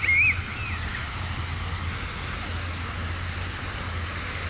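Fountain water splashing steadily, over a low steady rumble. A short, loud, high-pitched wavering squeal rings out about half a second in.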